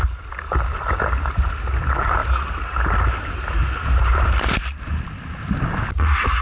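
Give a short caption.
Water splashing and sloshing against a foam surfboard and the camera mounted on its nose as the board is walked into shallow surf and paddled, with irregular splashes one after another over a heavy low rumble of water and handling on the microphone.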